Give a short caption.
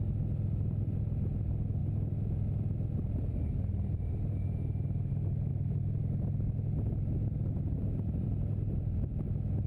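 Indian motorcycle's V-twin engine running steadily under way.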